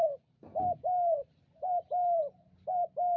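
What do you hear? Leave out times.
Spotted doves cooing.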